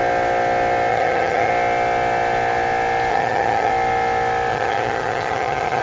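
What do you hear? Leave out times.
Automatic blood pressure monitor's small pump motor running as it inflates the arm cuff: a faint, steady, even-pitched whine.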